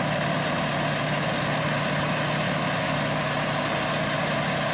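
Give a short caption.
A compact Kubota tractor's engine and the Allis-Chalmers pull-type combine it tows run together while harvesting rice, a steady, loud mechanical drone from the engine, belts and threshing works.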